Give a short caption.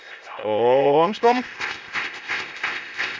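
Basketball bouncing on a hardwood gym court during play.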